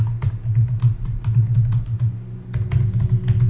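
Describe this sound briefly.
Typing on a computer keyboard: a fast, irregular run of key clicks over a low steady hum.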